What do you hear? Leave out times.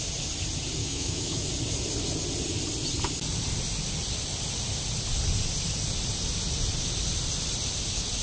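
Steady chorus of cicadas, a dense high-pitched shrill that holds unchanged throughout, over a low steady rumble.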